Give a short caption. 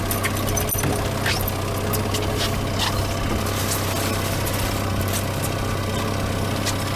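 Boat engine running steadily at trolling speed, a constant low hum.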